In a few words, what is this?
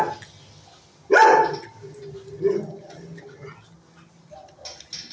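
dog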